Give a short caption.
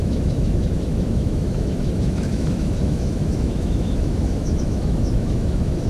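Steady low rumbling noise.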